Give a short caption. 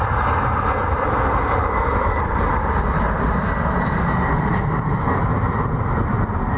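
Douglas DC-10-30F freighter's three General Electric CF6-50 turbofans at takeoff thrust as the jet rolls, lifts off and climbs out.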